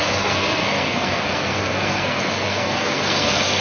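Steady wet-street ambience in light rain: a low, even engine and traffic hum under a steady hiss.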